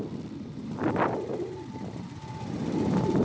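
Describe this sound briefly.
Quad bike (ATV) engine running as it drives along a sandy dirt track.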